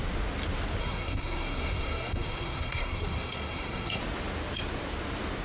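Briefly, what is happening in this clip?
Eating sounds: fingers squishing and mixing rice and curry on steel plates.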